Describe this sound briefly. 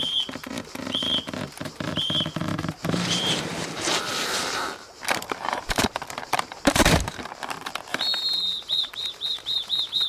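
Soundtrack effects.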